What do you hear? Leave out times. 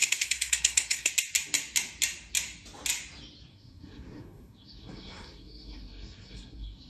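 Carbon-Ti X-Hub SP rear freehub, a roughened titanium 56-tooth ratchet ring with four pawls, freewheeling with an extremely loud, fast buzz as the rear wheel spins.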